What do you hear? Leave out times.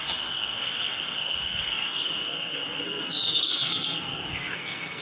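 Male Narcissus flycatcher singing.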